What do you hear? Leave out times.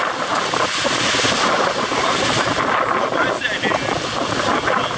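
Wind buffeting the camera microphone in gusts, over the steady wash of breaking surf.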